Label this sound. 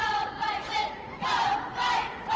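cheer chant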